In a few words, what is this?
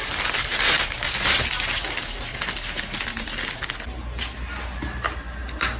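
rustling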